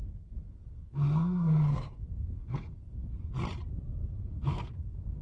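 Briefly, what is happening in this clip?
Male lion's roaring bout: a few long roars that rise and fall in pitch.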